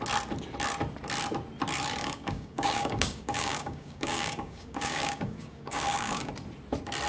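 Socket ratchet clicking in repeated short swings, about two a second, undoing a tight, thread-locked brake caliper mounting bolt on a Yamaha TDR250's front fork.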